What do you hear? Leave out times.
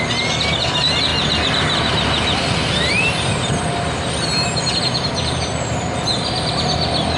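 A large flock of tordos (blackbirds) chattering as they settle into a roost tree, with many overlapping chirps, rapid trills and occasional rising whistles, over a steady hum of road traffic.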